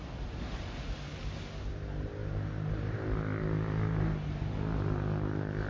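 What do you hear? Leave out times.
Surf breaking and washing over a rocky shore.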